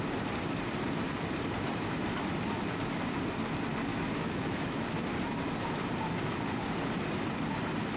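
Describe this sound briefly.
Hailstorm.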